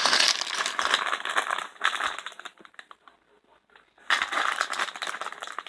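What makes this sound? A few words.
plastic bag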